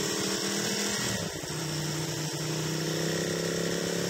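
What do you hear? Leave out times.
Motorcycle engine running under way, heard from a bike-mounted camera as a steady low drone.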